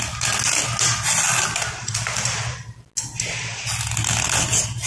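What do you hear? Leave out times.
A slate pencil being scraped with a small blade: runs of dry scraping strokes with brief pauses between them as the outer layer comes off in flakes.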